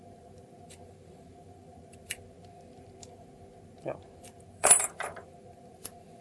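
Key being turned in a BKS round lock cylinder freshly fitted with new pins: light metallic clicks of the key and cylinder, with a sharper metal clack about four and a half seconds in and a second one just after.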